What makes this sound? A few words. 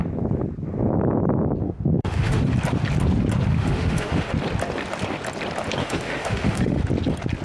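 footsteps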